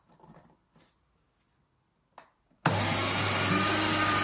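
Electric paper shredder: a quiet stretch with a few light clicks of handling, then the motor starts abruptly about three seconds in and runs steadily with a low hum as something is fed through.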